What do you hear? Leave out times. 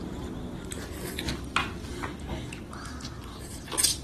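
Children eating instant pancit canton noodles: faint slurping and chewing, with a few light clicks of forks against plates.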